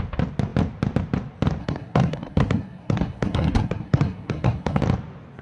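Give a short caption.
Aerial fireworks bursting: two single bangs.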